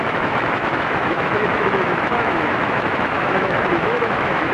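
Weak, long-distance AM broadcast signal on 1490 kHz heard through a radio receiver: a steady wash of static hiss with a faint voice buried underneath.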